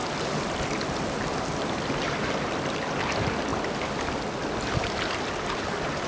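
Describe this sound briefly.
Gentle shoreline water at a seaweed-filled rock pool: a soft, steady hiss of trickling and lapping water, sprinkled with faint crackling ticks.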